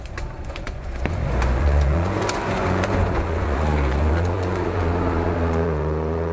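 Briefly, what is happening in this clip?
UAZ-469 off-road vehicle's engine running under load as it pushes through brush, with branches snapping and cracking against the body.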